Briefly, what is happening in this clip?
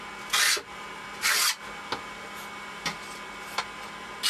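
Steel trowel scraping thin-set mortar onto cement board, in short, irregular strokes with pauses between them.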